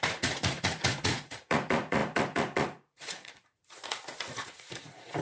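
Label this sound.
tapping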